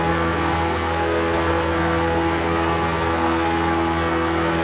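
Cessna 172's piston engine and propeller running steadily in flight, heard inside the cabin as a constant drone of a few held tones over a rushing hiss.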